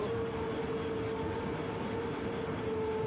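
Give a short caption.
Steel coil slitting line running: steady machine noise with a constant motor whine whose pitch steps slightly a few times.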